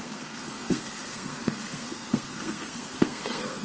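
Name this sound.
hands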